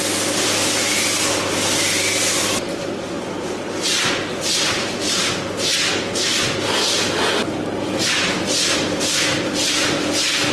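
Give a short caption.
Gritty scraping on the sand-covered clay of a sumo practice ring.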